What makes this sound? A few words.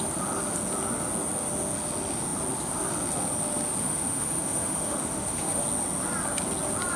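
outdoor ambience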